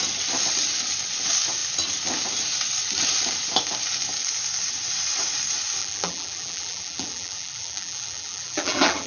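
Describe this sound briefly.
Vegetables frying in a hot pan.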